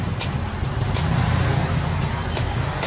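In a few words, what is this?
knife chopping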